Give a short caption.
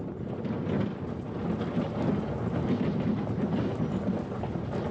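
A sled-dog team pulling a wheeled cart over a gravel road: a steady rumble and crunch of wheels on gravel, with rattling from the rig and the quick patter of the dogs' feet.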